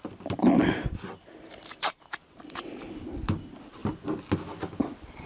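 Adhesive tape pulled and torn from a roll and pressed onto a sheet of paper, with the paper crinkling. The result is irregular ripping and rustling, loudest about half a second in, with a few sharp clicks.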